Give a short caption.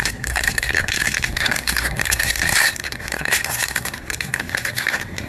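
The plastic wrapper of a baseball card pack being torn open and crinkled by hand.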